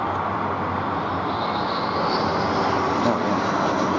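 Regional jet airliner with twin rear-mounted turbofans passing low overhead on approach, landing gear down: a steady jet roar, with a high engine whine that climbs in pitch from about one and a half seconds in.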